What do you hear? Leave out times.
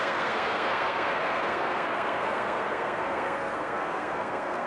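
A steady rushing noise, like a wash of static, that slowly fades and grows duller throughout, with no tune or voice in it.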